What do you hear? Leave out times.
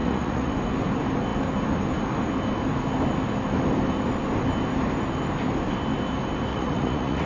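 Running noise of a JR East E127 series electric multiple unit, heard inside its motor car close to the floor: a steady rumble of wheels on track with a few faint steady tones over it, and no change in speed.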